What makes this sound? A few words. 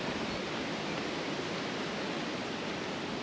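wind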